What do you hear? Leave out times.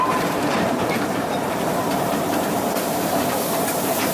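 Narrow-gauge passenger carriage running along the track behind a steam locomotive, heard from on board: a steady rumble of wheels with clickety-clack over the rail joints.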